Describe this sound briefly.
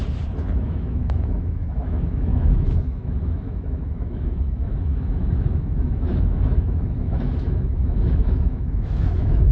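Strong gusting wind buffeting a vehicle cab, heard from inside as a heavy, uneven low rumble.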